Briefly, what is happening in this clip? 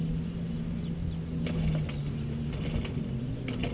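A distant motorbike engine drones, its pitch slowly rising and falling, over low wind rumble on the microphone.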